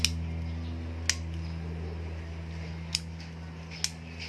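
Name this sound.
switch housing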